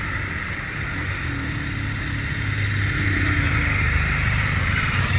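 Steady wind and road noise on a bicycle-mounted action camera during a climb, with a low engine rumble from a race support vehicle close by that swells a little in the second half. A sharp click near the end.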